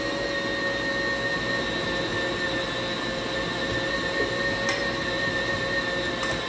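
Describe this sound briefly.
Electric stand mixer running at a steady speed, its motor giving a constant whine as the beater mixes cake batter in the steel bowl.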